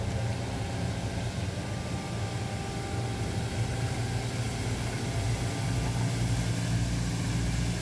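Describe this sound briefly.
Schmidt Swingo 200+ compact street sweeper's diesel engine running steadily as it drives, with its front brushes turning on the brick paving.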